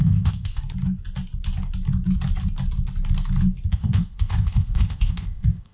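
Fast, continuous typing on a computer keyboard: a dense run of key clicks and thumps with no pauses.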